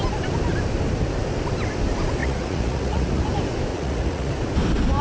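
Steady rushing rumble of wind and ocean surf, with a few faint chirps scattered through it. About four and a half seconds in, a short rising cry cuts in over it.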